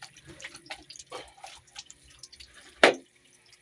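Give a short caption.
Water from a hose splashing and dripping onto a wet dog and a tiled bathroom floor as hands rub its coat, in irregular splashes.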